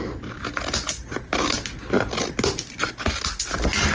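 Small craft scissors snipping off the overhanging ends of cardstock strips: a quiet, irregular series of short, sharp snips.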